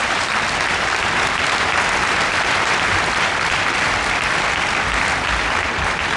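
A large hall audience applauding, a dense patter of many hands clapping that fades away near the end.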